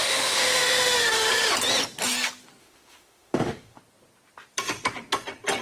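Cordless drill boring through a steel bracket held in a bench vise, its whine sinking slightly in pitch before it stops about one and a half seconds in. Then scattered metal clicks and knocks as the bracket is handled in the vise.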